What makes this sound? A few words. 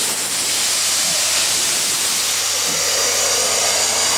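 steam locomotive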